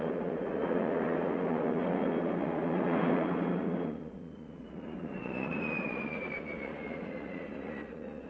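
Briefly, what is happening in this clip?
Lockheed F-104 Starfighter's General Electric J79 turbojet running up on the ground: a steady rushing roar with a high whine that climbs in pitch as the sound builds.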